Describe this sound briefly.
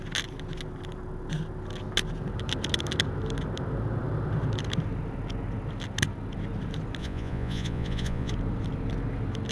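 Mercedes-Benz Citaro C2 city bus engine idling at a stop, a low rumble that grows steadily louder.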